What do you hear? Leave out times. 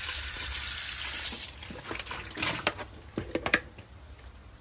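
Kitchen tap running into a sink while seafood is rinsed by hand in a colander, with water splashing.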